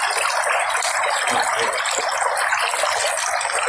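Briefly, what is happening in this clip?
Shallow creek flowing steadily over gravel and stones, an even rushing trickle.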